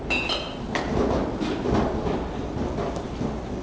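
Steady rumbling background noise of an outdoor batting cage arena, with a few faint knocks and a brief high squeak about half a second in.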